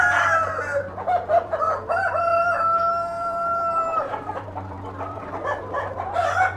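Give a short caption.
Roosters in a shed full of Black Australorp and desi chickens crowing again and again.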